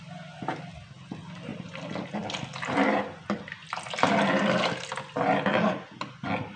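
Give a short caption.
A spoon stirring cornflour slurry into soup in a karahi to thicken it.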